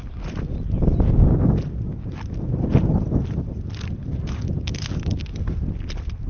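Footsteps crunching on loose river shingle, about two steps a second, with wind rumbling on the microphone underneath.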